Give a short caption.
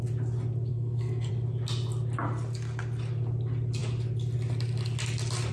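Close-up crunching and chewing of crispy fried chicken skin and lettuce leaves, many short crackles at irregular intervals, over a steady low hum.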